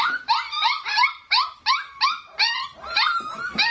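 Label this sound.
puppy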